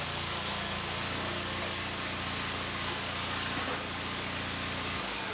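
Wheel Horse 520H garden tractor's twin-cylinder Onan engine running steadily as the tractor is driven. A little over five seconds in, the engine note drops to a lower, steady pitch.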